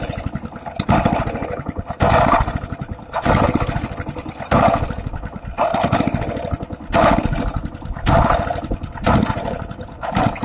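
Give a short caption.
A boat's motor running.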